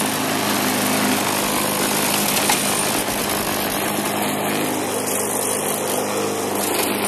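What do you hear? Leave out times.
Bolens walk-behind mulching mower's Briggs & Stratton engine running steadily while cutting grass.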